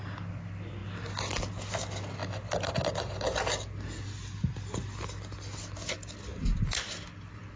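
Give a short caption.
Rocker switch of a 2000s Crabtree switched fused spur flicked on and off.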